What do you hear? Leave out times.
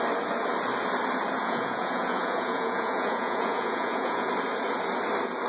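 A 1¼-horsepower garbage disposal running steadily as the motor of a homemade cooler margarita machine, churning margarita mix and ice.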